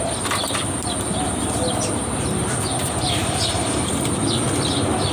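Soft cooing from caged spotted doves, with short, high, falling bird chirps scattered through.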